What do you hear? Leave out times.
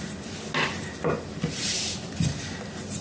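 Rolling pin working pie-crust dough on a floured counter: faint rubbing, broken by several light, irregular knocks.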